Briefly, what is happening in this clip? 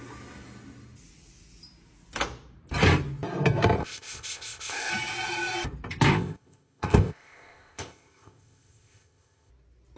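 Household cleaning and tidying sounds: hands rubbing and wiping surfaces, many clicks and knocks of objects being handled, and several stretches of hiss.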